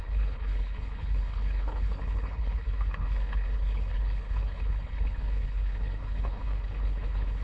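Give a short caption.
Steady low rumble and rushing noise of a sailboat under way on open sea.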